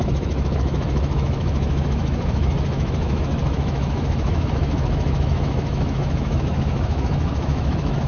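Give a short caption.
Light helicopter's engine and rotor running steadily in cruise flight, heard from inside the cabin as a loud, constant low drone.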